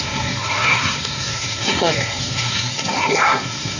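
Mutton pieces frying in a little oil on a hot tawa, giving a steady low sizzle. Several short pitched sounds stand out above it.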